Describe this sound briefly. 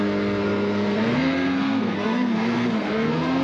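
Snowmobile engine running hard through deep powder snow, its pitch shifting up and down with the throttle.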